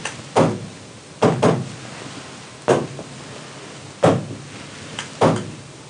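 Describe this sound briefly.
A stylus tapping on a large touchscreen display.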